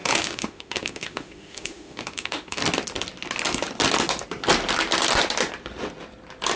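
Packaging for the turkey treats crinkling as it is handled, in short irregular rustles that are busiest about four to five seconds in.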